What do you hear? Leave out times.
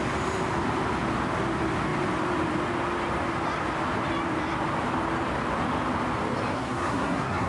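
Steady roar of a jet airliner's engines on landing rollout.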